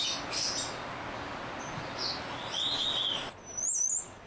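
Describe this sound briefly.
Birds chirping.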